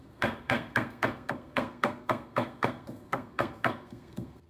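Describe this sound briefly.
Stone pestle pounding garlic, shallots and ginger in a stone mortar.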